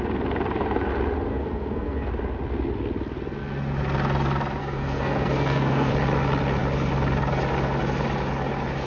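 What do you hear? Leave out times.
Helicopter flying overhead.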